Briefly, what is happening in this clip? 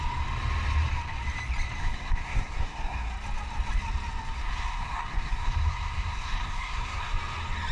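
Race car engine under hard driving, over a heavy low rumble.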